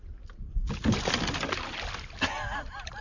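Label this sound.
fish splash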